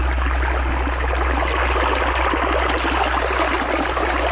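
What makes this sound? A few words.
running water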